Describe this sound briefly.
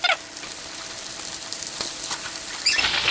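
Battered croaker and sand perch pieces deep-frying in hot oil in a wok.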